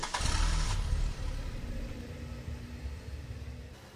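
Car engine started: a short burst of starter cranking as it catches, a brief rev, then the engine running and easing down toward idle over the next few seconds.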